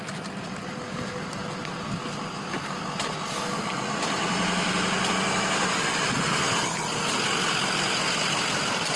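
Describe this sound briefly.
Fire trucks' engines idling down the street: a steady low engine hum.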